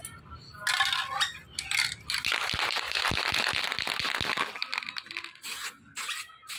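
Aerosol can of dashboard coating paint: the mixing ball rattles in a run of sharp clicks as the can is shaken for about two seconds, then several short hissing bursts of spray come near the end.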